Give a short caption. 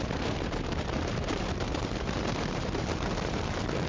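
Strong wind rushing past the open door of a jump plane in flight, buffeting the helmet-camera microphone, over the plane's engine noise.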